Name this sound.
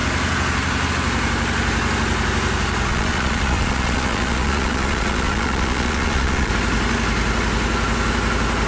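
motorcycle engine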